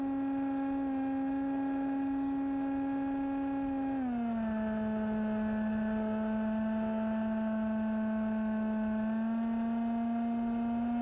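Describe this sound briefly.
The motor and propeller of a model airplane whine steadily, heard from the camera on board, with a rush of wind underneath.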